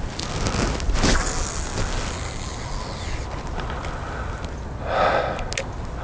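A baitcasting rod and reel being cast: a swish of the cast about one and a half seconds in, line running off the spool with a soft hiss, then a sharp click near the end as the reel is engaged. Wind and handling rumble run underneath.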